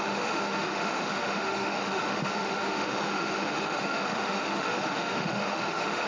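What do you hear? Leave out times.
A steady machine hum with a hiss and a few steady tones, unchanging throughout.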